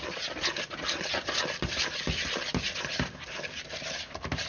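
Wire whisk stirring a thick, crumbly protein pancake batter in a plastic mixing bowl: uneven scraping strokes, about two a second, with clicks of the wires against the bowl.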